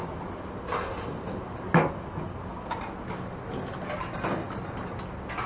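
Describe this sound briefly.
Sharp knocks.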